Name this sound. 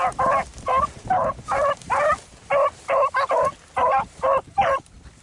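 beagle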